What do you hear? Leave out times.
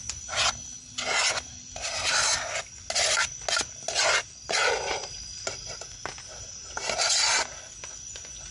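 A spoon scraping and knocking against a camping cook-set pot and pan while scooping out rice.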